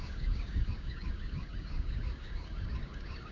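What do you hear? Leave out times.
Wind buffeting the microphone in an uneven low rumble, over a busy backdrop of many small, high chirps that keep on throughout.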